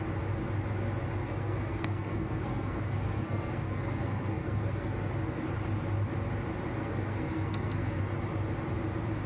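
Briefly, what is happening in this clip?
Steady low mechanical hum with a hiss over it, unchanging throughout.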